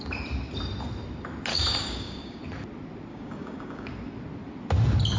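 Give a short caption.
Table tennis rally: the plastic ball clicks off the rackets and the table in separate sharp knocks, some with a short ring.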